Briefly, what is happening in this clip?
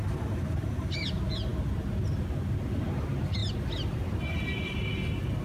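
Outdoor ambience.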